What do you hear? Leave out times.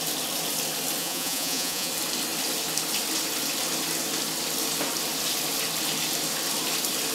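Steady hiss of running, trickling water, with a few faint ticks.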